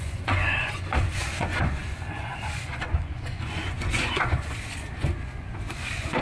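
Hands handling metal parts and tools under a vehicle during transmission refitting: scattered sharp knocks and clicks with some rubbing, the loudest a couple of knocks about one and a half seconds in and another near the end.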